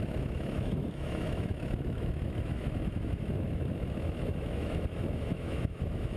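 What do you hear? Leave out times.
Onboard sound of a Sodi RT8 rental kart's single-cylinder four-stroke engine running hard under racing load, mixed with wind rushing over the camera microphone. The engine note rises and falls a little as the kart goes through the corners.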